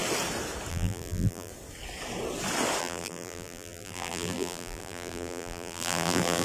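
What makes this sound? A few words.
ocean waves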